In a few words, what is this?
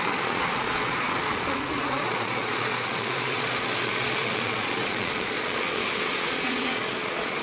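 background noise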